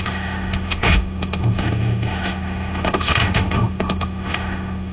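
Scattered computer keyboard clicks, with one louder knock about a second in, over a steady low hum.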